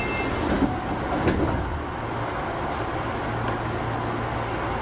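Osaka Metro 25 series subway train running, heard from inside the car: a steady rumble of wheels on rail, with two short knocks about a second and one and a half seconds in.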